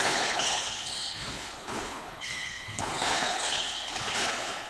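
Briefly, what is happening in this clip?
Squash rally.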